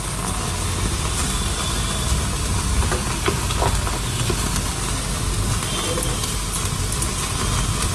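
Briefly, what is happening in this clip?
Butter-basted chicken kebabs sizzling over an open gas flame, a steady sizzle with a few sharp crackles and pops.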